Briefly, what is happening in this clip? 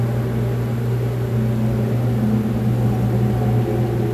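A steady low hum under a faint even hiss, with no distinct snips or impacts standing out.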